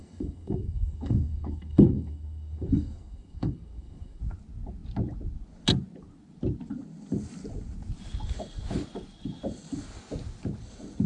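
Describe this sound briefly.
Small waves slapping irregularly against the hull of a fishing boat, a steady run of uneven knocks and thumps with a few sharper clicks.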